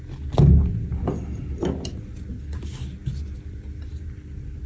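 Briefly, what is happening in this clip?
A cardboard phone box set down hard on its edge on a table.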